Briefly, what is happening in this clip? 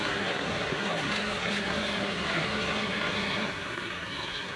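Kioti DK5310 compact tractor's diesel engine running steadily while it lifts a feed tote of about 2,100 pounds with its front-loader forks.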